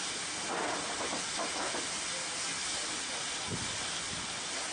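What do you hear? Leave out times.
Steady hiss of steam escaping from a standing GWR 5600 class tank locomotive, no. 5619.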